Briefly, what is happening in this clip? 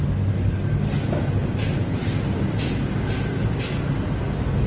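Spoons and forks clinking and scraping on plates in many small irregular clicks, over a steady low rumble of background noise.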